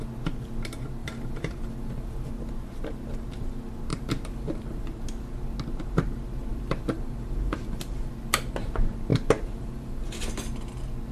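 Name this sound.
lock parts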